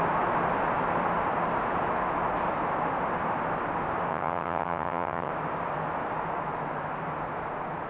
A rare occasion to witness a Friday afternoon with the entire Commercial Court empty. This popular location usually gathers groups of locals and tourists to a begin their weekend festivities. Even looking into some of the bars, they still had their St. Patrick decorations up.
Northern Ireland, United Kingdom